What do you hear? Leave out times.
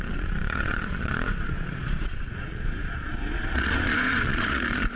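Motocross bike's engine, heard from a camera mounted on the bike, running hard and revving up and down through gear changes and brief throttle-offs.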